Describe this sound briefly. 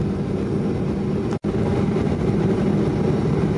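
Airliner's jet engines running at taxi power, heard inside the passenger cabin as a steady low drone with a few held hum tones.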